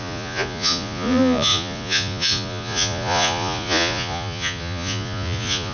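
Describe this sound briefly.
Eating sounds from sour green tamarind being bitten and chewed, with a metal spoon scraping and clinking in a small ceramic bowl, heard as scattered sharp clicks and mouth smacks.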